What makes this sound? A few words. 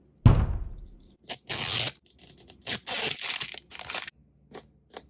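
plastic wrapper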